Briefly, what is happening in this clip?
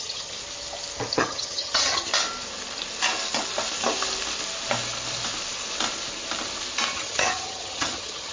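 Sliced onions sizzling steadily in hot oil in a stainless steel pan while being sautéed, with a metal slotted spoon scraping and clinking against the pan again and again as they are stirred.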